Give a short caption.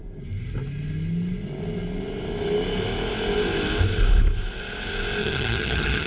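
2011 Ford Mustang GT's 5.0-litre Coyote V8 launching and accelerating hard through its six-speed manual gears on a quarter-mile run, rising in pitch with two brief dips at the shifts.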